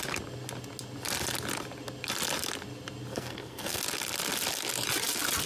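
Clear plastic bag crinkling in short, separate bouts as a replacement flame sensor is handled and pulled out of it.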